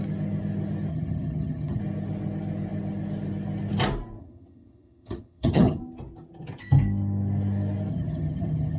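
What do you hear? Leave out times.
Microwave oven: a couple of knocks, a quick run of keypad beeps.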